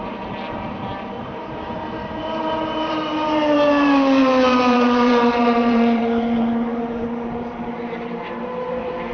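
Open-wheel race car at high revs passing close by at speed. It grows loudest about three and a half to four and a half seconds in, and its engine note drops in pitch as it goes past. Other race cars' engines drone steadily underneath.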